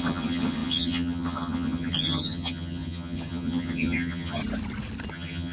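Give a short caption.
A few short high-pitched animal squeaks and a couple of sharp clicks over a steady low hum, amid a troop of gray langurs feeding.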